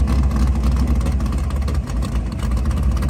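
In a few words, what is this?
car engine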